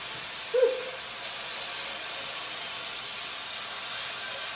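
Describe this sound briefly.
Bone broth sizzling and hissing steadily in a hot skillet as it deglazes the pan, while being stirred with a whisk.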